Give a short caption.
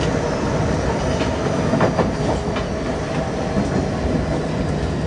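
Running sound of a Tokyo Metro 05 series electric train, with clicks of the wheels over rail joints.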